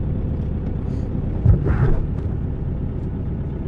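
Steady low rumble of a camper van driving, heard from inside the cabin: engine and tyre noise, with two short thumps about a second and three quarters and two seconds in.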